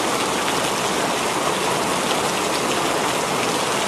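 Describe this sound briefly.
Heavy rain falling steadily, an even hiss of splashing drops with no pauses or changes.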